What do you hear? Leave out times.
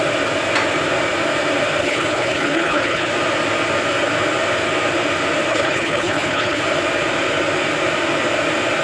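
Intestines deep-frying in a wide pan of hot oil: a steady, even sizzle of bubbling oil.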